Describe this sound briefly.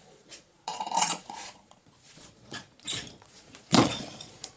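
Hand-assembly of an LED bulb: a quick run of about eight sharp clicks as the metal screw cap is worked onto the plastic bulb body.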